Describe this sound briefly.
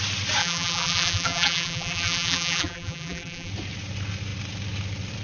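Cauliflower, potato and capsicum sizzling in hot oil and onion-tomato masala in a frying pan as they are stirred.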